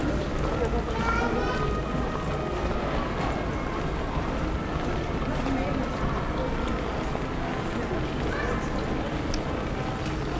L'ambiance de la Rue Croix d'Or à Chambéry un samedi après midi, fanfare Place St Léger.